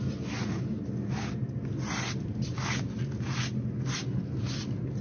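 A cloth rag wiped back and forth over a flat steel plate, a run of quick swishing strokes about two a second, clearing cutting fluid and metal chips from freshly drilled holes. A steady low hum runs underneath.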